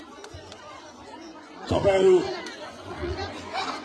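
People talking among crowd chatter, with one loud voice breaking in about two seconds in.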